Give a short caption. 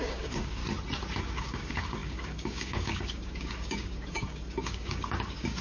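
Wooden chopsticks clicking and scraping against a glass mixing bowl as shredded cabbage is stirred into beaten egg.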